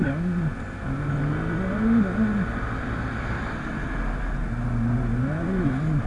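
Motorcycle engine accelerating on the road, its pitch climbing and falling back several times as the rider works the throttle and gears, over a steady low rumble of wind on the helmet-camera microphone.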